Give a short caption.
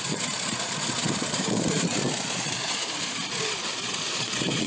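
Ground fountain firework spraying sparks.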